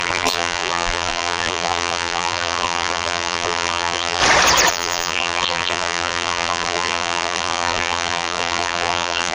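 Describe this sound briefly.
Shallow forest stream trickling steadily over rocks, with birds chirping and trilling in short repeated bursts over it.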